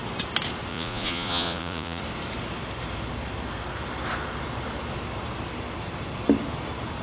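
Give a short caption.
A glove being pulled on and a spray-paint can handled: a few light clicks and short hisses.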